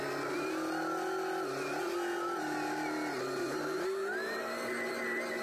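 SkyTrak telehandler's diesel engine running under load while it carries a bundle, its pitch stepping down and back up several times. A higher whine rises about four seconds in and holds near the end.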